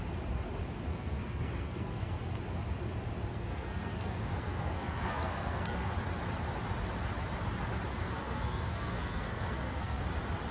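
Steady low rumble and hiss of outdoor background noise.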